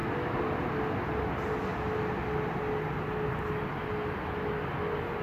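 Steady background rumble and hiss with a faint, even humming tone, unbroken and without any sudden sounds.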